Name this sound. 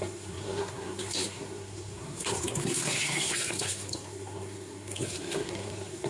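water tap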